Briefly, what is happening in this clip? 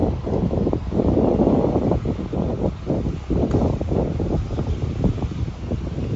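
Wind noise on the microphone, rising and falling.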